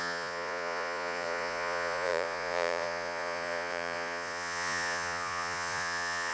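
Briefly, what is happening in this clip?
A few short scratching strokes: a scratch awl scoring a line along a plywood template on the varnished transom.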